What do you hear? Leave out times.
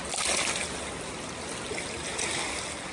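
River water running and trickling along a rocky bank, a steady wash.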